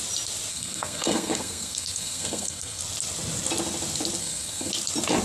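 Battered fish pakoras frying in hot oil in a steel kadai: a steady sizzling hiss, with a few sharp clicks and scrapes of a metal ladle against the pan about a second in and again near the end. The frying has reached its end, the coating now crisp.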